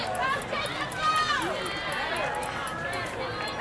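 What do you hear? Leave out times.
Several people's voices calling out and talking at once over crowd chatter at an outdoor track meet.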